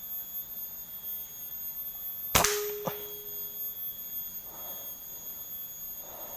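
A single air rifle shot: one sharp crack about two seconds in, followed by a short steady tone that lingers for about a second and a fainter click. The rifle's air charge is running low, which the shooter blames for the shot leaving the squirrel alive.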